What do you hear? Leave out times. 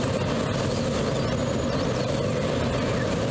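Steady rush of airflow around a Grob G103 Twin Astir glider in soaring flight: an even wind noise without an engine, holding the same level throughout.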